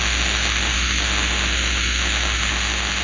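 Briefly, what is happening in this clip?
Steady hiss with a low hum underneath and no distinct event.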